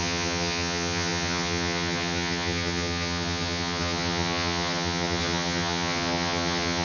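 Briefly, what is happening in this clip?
Steady rush of falling and flowing water from a waterfall and the rocky mountain stream below it.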